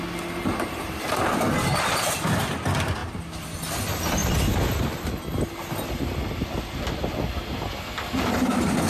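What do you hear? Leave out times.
Dennis Elite 6 refuse truck's rear bin lifts tipping wheelie bins into the hopper: sharp bangs and knocks of the plastic bins against the lift, and longer rushing spells as the recycling slides out, over the truck's engine running steadily.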